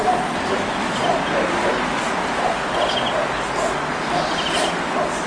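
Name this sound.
dog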